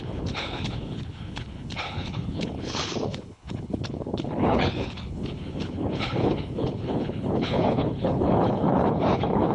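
A runner's own footfalls on a wet path, heard from a camera worn by the runner, in a steady rhythm of about three steps a second. From about four and a half seconds in, a rushing noise under the steps grows louder.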